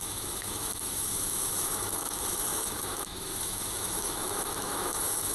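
Masoor dal fritters sizzling steadily as they shallow-fry in hot oil in a frying pan. A few faint clicks come from the spatula turning them over.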